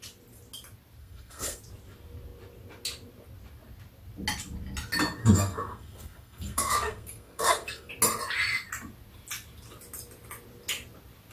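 Metal spoons and chopsticks clinking and scraping against bowls and a metal serving tray during a meal. The light clicks come scattered, thickest in the middle.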